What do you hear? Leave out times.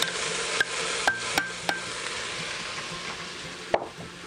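Boiled beef skin pieces sizzling as they go into hot oil with sautéed onions in a pressure cooker, stirred with a wooden spoon.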